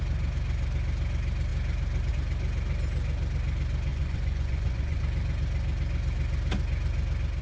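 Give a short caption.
Small ferry boat's engine running steadily under way.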